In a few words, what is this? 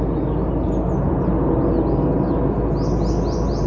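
jet airliner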